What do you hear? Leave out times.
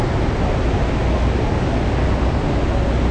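Steady roar of Niagara's American Falls and the churning river below them, heard from a boat on the water, with wind buffeting the microphone as a heavy low rumble.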